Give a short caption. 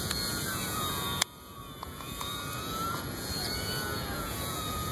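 Electric RC airplane's AXI 2826/10 brushless outrunner motor and propeller whining overhead.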